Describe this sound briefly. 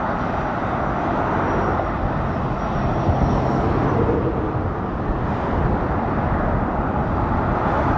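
Steady road traffic noise from lorries and cars passing on a dual carriageway.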